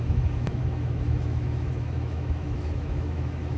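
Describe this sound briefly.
Steady low hum of room noise.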